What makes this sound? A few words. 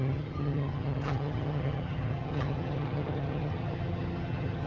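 UTV engine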